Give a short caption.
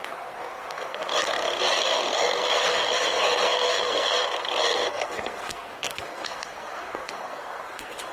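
Shallow river water running over a gravel bed, with scattered small clicks and knocks.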